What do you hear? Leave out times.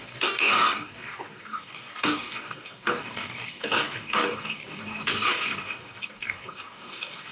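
A spatula scraping and knocking against a wok about a dozen times at irregular intervals as pieces of fish are stirred through a wet sauce.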